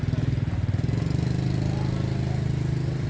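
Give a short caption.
Engine idling close by with a fast, even throb.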